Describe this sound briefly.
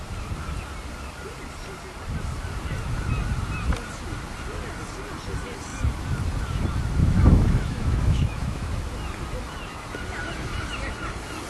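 Eurasian oystercatchers calling below.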